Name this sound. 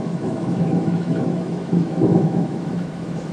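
thunder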